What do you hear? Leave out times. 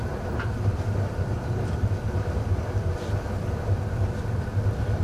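Solar-powered boat under way.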